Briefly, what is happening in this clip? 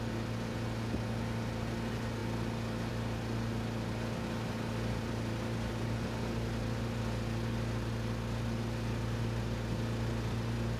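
Motorboat engine running at a steady pitch while towing a water skier, over a constant rush of water and wind noise.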